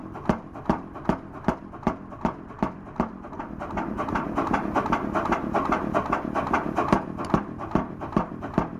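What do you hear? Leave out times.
100-horsepower stationary engine with twin flywheels running slowly.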